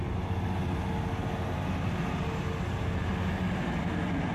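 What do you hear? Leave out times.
Volvo EC380DL excavator's diesel engine running steadily.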